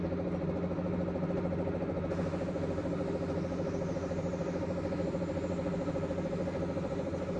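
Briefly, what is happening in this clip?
Electric machine motor running steadily with a continuous whine.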